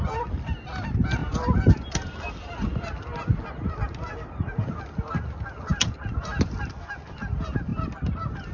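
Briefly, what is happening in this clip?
A flock of geese honking, many short calls overlapping and repeating throughout, with low muffled thumps underneath.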